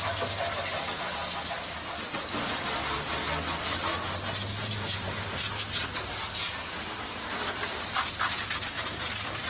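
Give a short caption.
Water spray from a hose wand hissing as it washes down the bare, rusty sheet-steel floor of a 1973 Ford F-250 crew cab cab, with irregular spatters as the jet hits the metal.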